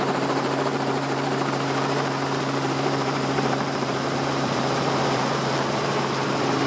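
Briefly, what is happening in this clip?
Helicopter engine and rotor heard from inside the cabin. It runs with a steady whine on the pad.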